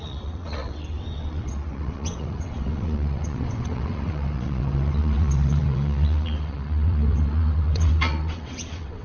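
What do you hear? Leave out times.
Birds chirping.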